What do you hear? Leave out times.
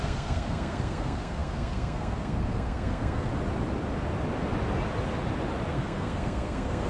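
Ocean surf breaking and washing over the boulders of a rocky breakwater, a steady rushing noise with a heavy low rumble from wind on the microphone.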